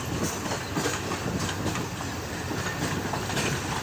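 Diesel-hauled passenger train running along the track: a steady rumble of wheels on rails, with a few sharp clicks as the wheels pass over rail joints.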